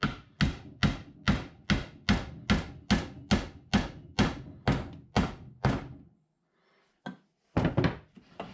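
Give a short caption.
A hammer driving nails into 1x4 wooden boards.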